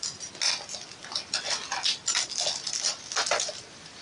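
A utensil clicking and scraping against a small bowl while eating, a dozen or so short, irregular clicks, the loudest a little over half a second in.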